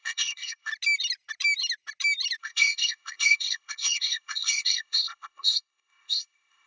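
Grey francolin calling: a fast, loud series of shrill, harsh repeated notes for about six seconds, then three single notes spaced apart near the end.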